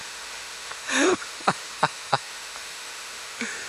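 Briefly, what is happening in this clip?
Steady rushing of a shallow burn over stones, with a songbird singing two similar high phrases well apart.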